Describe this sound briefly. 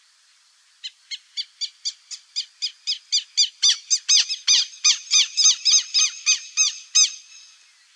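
Buff-necked ibises calling.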